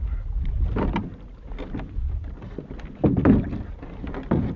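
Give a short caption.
A canoe being pushed off a rocky shore and paddled away.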